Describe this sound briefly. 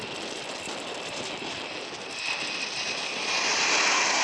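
Qantas Boeing 747-400's four jet engines at takeoff thrust as it climbs out past.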